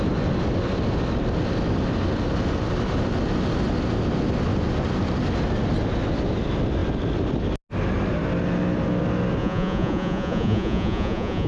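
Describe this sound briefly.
CFMoto G3 1000's V-twin engine running under way, its pitch rising and falling with the throttle.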